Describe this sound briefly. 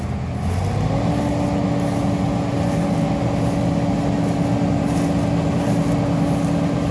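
John Deere 9500 combine harvester running steadily while cutting wheat, a heavy engine hum with fixed tones.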